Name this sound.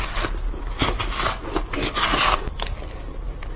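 ice eating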